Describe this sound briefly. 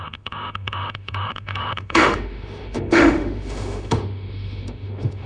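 Telephone line tone after a call is hung up.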